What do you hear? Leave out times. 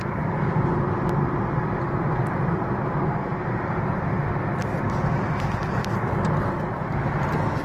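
Steady road and engine noise heard from inside a car cabin while driving on worn asphalt: a constant rumble with a low hum.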